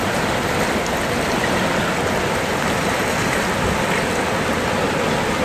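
Steady rush of a fast-flowing shallow river running over rocks.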